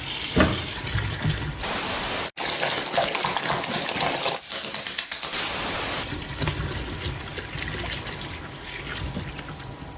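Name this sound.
water tap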